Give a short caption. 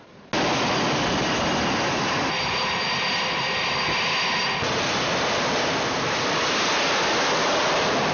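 Jet aircraft noise on a carrier flight deck, in several loud stretches of steady engine noise with a high whine that start and stop abruptly, with quieter stretches between them.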